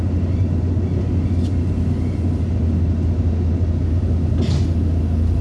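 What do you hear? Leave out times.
City bus running, heard from on board.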